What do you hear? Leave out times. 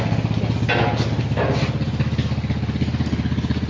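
Small motorcycle engine idling steadily with a low, even pulse.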